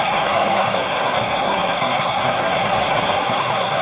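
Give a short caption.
MAP-gas hand torch burning with a steady hiss, its flame held on a grease-clogged steel drain pipe to heat it.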